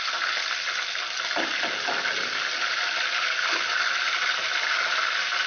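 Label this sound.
frying food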